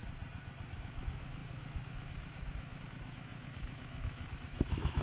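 A steady, high-pitched insect trill, heard over a louder, irregular low rumble from the microphone, with a sharp click near the end.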